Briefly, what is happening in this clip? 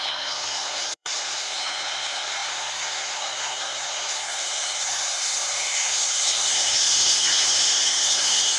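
Sawmill band saw running and cutting lengthwise through a long log, a loud, steady hiss.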